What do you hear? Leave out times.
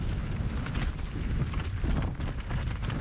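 Wind buffeting the camera's microphone with a loud, steady rumble during a fast mountain-bike descent. Tyres run over dirt and leaves, and the bike rattles through frequent bumps.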